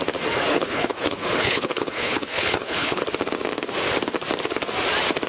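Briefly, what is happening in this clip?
Aerial fireworks display, with a dense run of sharp pops and crackles in quick succession as shells burst and their stars crackle.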